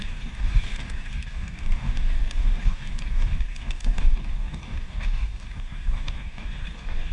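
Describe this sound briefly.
Mountain bike descending a loose gravel singletrack: wind buffets the handlebar-mounted camera's microphone with a constant fluttering rumble, over the crunch of tyres on gravel and the clicks and rattles of the bike jolting over stones.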